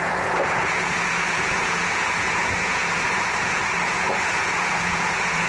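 Electric express train running at speed on the rails, a steady rushing noise heard from the front of the train, with a faint low hum that comes and goes.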